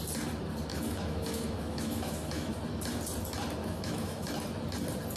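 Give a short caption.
Willcox & Gibbs hand-crank chain-stitch sewing machine stitching as its hand wheel is turned.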